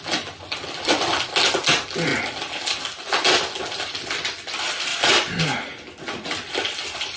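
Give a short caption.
Plastic packaging crinkling and crackling as it is pulled and twisted by hand to be torn open, with several louder sharp snaps spread through.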